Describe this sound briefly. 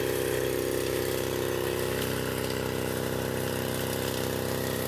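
Small engine of a Tanos motorized backpack sprayer running steadily at working speed while it sprays herbicide.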